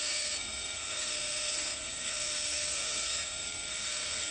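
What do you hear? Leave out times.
Wood lathe running with a steady whine as it spins a wooden blank.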